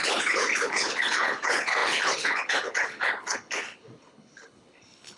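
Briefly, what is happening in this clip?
Audience applauding.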